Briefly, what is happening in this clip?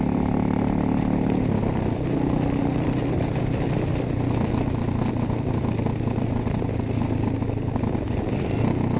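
2006 Suzuki S40 Boulevard's 650cc single-cylinder engine running steadily under way on the road, its note stepping down and back up several times as the throttle changes.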